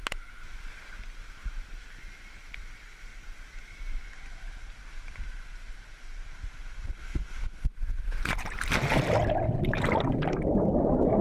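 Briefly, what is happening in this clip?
Water rushing down a water slide as a rider slides through the tube.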